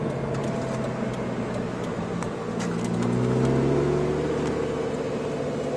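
Lamborghini Gallardo Spyder's V10 engine heard from inside the open-top car. It runs at low revs, then rises in pitch and gets louder about two and a half seconds in as the car accelerates, and holds the higher revs.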